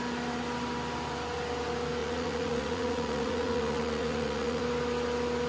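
CAT 299D2 compact track loader's diesel engine idling steadily, with a steady whine over the engine's hum.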